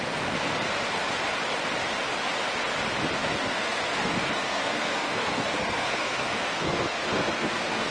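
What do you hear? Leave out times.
Whitewater river rapids rushing.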